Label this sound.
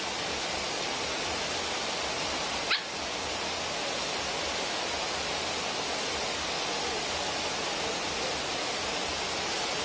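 puppy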